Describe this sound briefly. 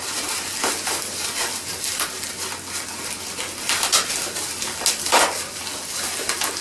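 Plastic packaging bags and wrap crinkling and rustling as small parts are pulled out and unwrapped by hand, with a few sharper clacks.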